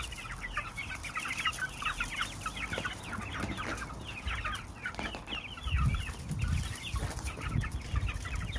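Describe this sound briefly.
A flock of young shamo gamefowl chirping and clucking continuously, many short overlapping calls at once.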